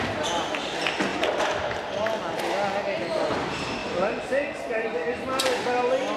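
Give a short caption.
Squash ball knocking sharply off rackets and the court walls in a large hall, over indistinct voices; the knocks are irregular.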